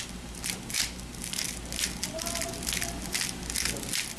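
Moves on an Aolong v2 3x3 speedcube turned by hand: a quick, uneven run of sharp plastic clicks as the layers snap through the Ub-perm algorithm R' U R' U' R' U' R' U R U R2.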